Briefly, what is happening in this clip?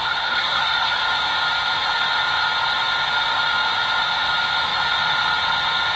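DCC sound decoder in a model Bachmann Class 44 locomotive, playing a British Rail Class 45 'Peak' diesel sound file through a small double speaker: a steady high-pitched whine with hiss while the model stands still.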